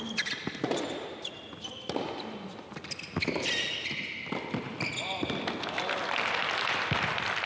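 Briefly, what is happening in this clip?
Tennis rally on an indoor hard court.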